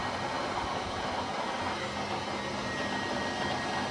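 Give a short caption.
CNC milling machine spindle running with an Accusize indexable carbide countersink cutting aluminium.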